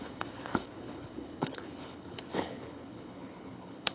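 Chocolate Labrador puppy biting and chewing at a dog toy's packaging, making a scattered series of short crackles and clicks.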